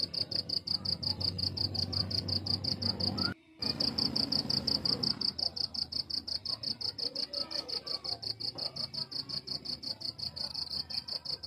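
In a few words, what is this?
cricket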